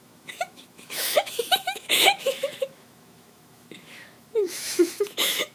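A person laughing under their breath: breathy bursts with short snickering voice sounds, in two spells, the second about four seconds in.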